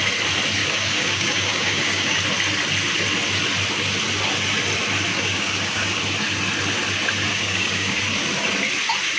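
Water pouring and splashing steadily into a fish tank from the inlet pipe of a recirculating aquaculture system. A low hum underneath stops about eight seconds in.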